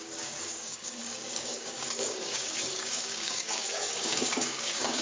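Onions and tomato pieces frying in hot oil in an aluminium kadhai, a steady sizzle, stirred with a metal spatula that scrapes the pan now and then.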